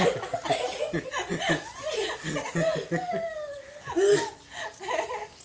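A woman and children laughing in quick bursts, loudest at the start and trailing off near the end.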